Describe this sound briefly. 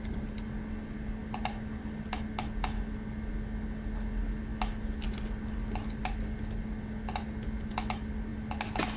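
Scattered computer keyboard taps and mouse clicks, irregular and fairly faint, over a steady low hum.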